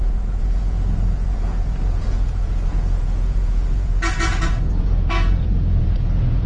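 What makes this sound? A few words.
bus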